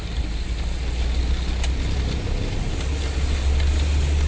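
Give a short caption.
Heavy rain and wind against a car, heard from inside the cabin.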